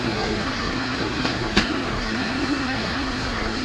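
A steady mechanical hum with a hiss, like a running fan or air-conditioning unit, with one faint click a little under two seconds in.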